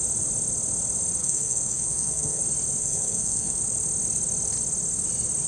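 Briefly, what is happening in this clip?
A steady, high-pitched insect chorus, like crickets trilling, that runs on without a break.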